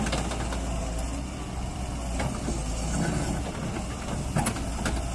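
Doosan DX140W wheeled excavator's diesel engine running steadily while the machine works its bucket in soil, with a few sharp knocks: one at the start, one midway and two near the end.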